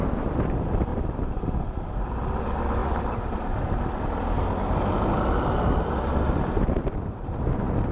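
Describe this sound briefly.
A 2012 Honda CBR1000RR Fireblade's inline four-cylinder engine running as the motorcycle is ridden at street speed.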